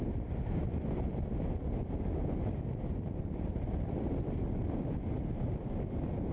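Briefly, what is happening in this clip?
Yamaha DragStar Classic motorcycle under way, its V-twin engine running steadily beneath heavy wind noise on the microphone.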